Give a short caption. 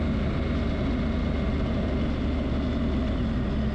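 Motorcycle engine running under way, with wind and road noise.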